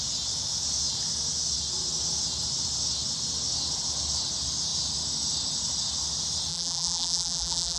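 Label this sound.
insects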